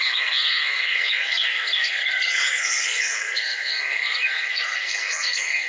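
Nature-sound track of many birds chirping at once in short, overlapping, sweeping calls, over a steady high thin tone.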